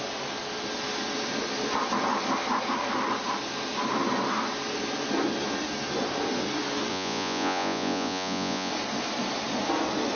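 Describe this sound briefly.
NESCO high-pressure washer running, its water jet hissing steadily as it sprays a vehicle's body panels, wheel well and tyre.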